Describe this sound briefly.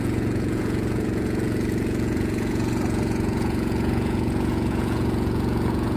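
Engine of a small river-crossing passenger boat running steadily at a constant speed.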